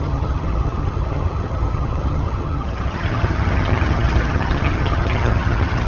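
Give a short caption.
Pig trotters simmering in adobo sauce, the liquid bubbling and popping in the pot.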